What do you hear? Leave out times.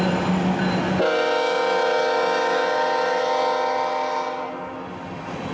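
Freight locomotive's multi-chime air horn on a BNSF ET44C4 sounding the grade-crossing signal, long, long, short, long, each blast a steady chord. Between the blasts and after the last one the locomotives and freight cars roll past, their wheels clattering on the rail joints.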